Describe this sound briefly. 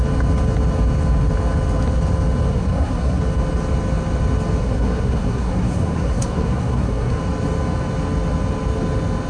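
Airbus A380-841's four Rolls-Royce Trent 900 engines heard from inside the cabin: a deep, steady rumble with several steady whining tones above it, easing slightly in loudness.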